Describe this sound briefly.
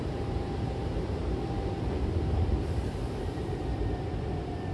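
Hankyu commuter train running, heard from inside the car by the doors: a steady rumble of wheels on rail.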